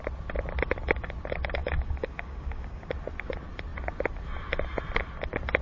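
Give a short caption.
Low wind rumble on a helmet-mounted camera microphone while cycling, with frequent irregular ticks and light rattles throughout.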